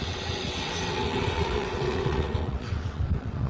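Street traffic: a vehicle engine running with a steady hum that swells in the middle, while wind buffets the microphone in low gusts.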